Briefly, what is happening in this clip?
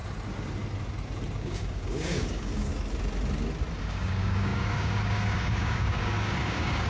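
A motor vehicle engine running steadily with a low hum.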